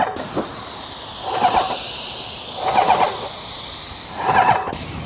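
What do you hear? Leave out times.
Graco Magnum ProX17 airless sprayer spraying wood stain: a steady high hiss from the gun tip, broken by several brief stops as the trigger is released.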